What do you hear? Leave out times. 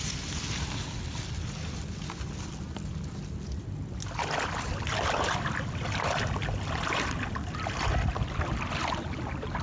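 A person wading through knee-deep floodwater.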